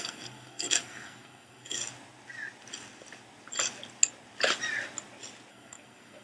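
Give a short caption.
A person chewing a regular-cut Lay's Southern Biscuits and Gravy potato chip.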